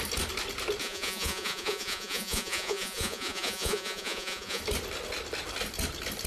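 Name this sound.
hay baler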